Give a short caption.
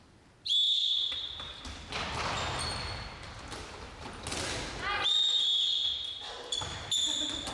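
Dodgeballs being thrown, hitting players and bouncing on a hardwood gym floor, with players shouting, echoing in a large sports hall.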